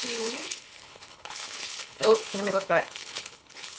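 Small plastic baggies of diamond-painting resin drills crinkling as they are picked up and handled, with a few brief words spoken.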